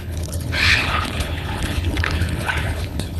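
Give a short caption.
Blue-and-yellow macaws giving short, harsh calls, several times.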